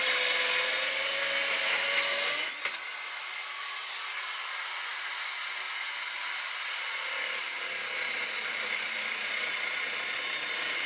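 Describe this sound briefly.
Portable 5-inch circular saw running and cutting wood with the grain: a steady, loud motor-and-blade whine whose pitch wavers and sags as the blade takes the load.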